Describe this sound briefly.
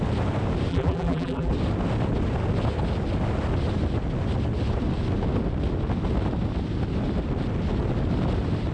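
Steady noise of a car driving on rain-wet streets: road, tyre and wind noise, even in level throughout, heaviest in the low range.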